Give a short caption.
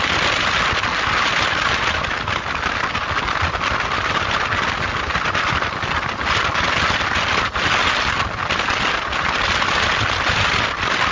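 Steady rushing wind and road noise from a motorcycle cruising at road speed, with no clear engine note standing out.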